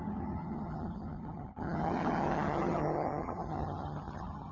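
Road vehicle noise: a steady hum, a sudden brief break just under two seconds in, then a car's noise swelling and fading away as it passes.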